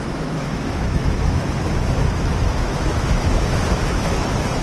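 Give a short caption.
Small waves washing and splashing against the stone blocks of a jetty, a steady wash of surf with wind on the microphone.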